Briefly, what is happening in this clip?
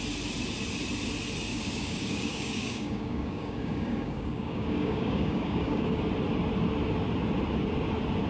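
Electric locomotive and train noise: steady mechanical noise in a few cut-together takes.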